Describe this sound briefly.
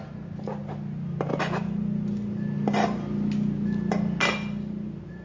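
Kitchen knife knocking and scraping on a plastic cutting board as sliced shiitake mushrooms are cut and swept off the board, about six sharp knocks in all. A steady low hum runs underneath.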